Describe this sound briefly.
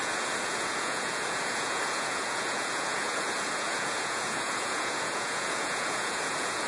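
Steady, even rushing hiss of air on the microphone of a motorcycle-mounted camera at road speed; no engine note stands out.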